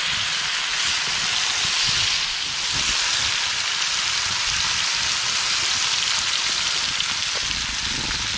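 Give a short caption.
Meat and vegetable hash sizzling in a metal pan over a wood fire.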